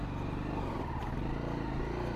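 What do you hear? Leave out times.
Honda CRF dual-sport motorcycle's single-cylinder four-stroke engine running at low revs, with a string of short throttle blips, each rising and falling, as the bike climbs over rock ledges.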